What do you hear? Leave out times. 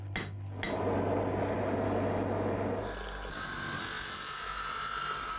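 A sequence of blacksmith's workshop sounds.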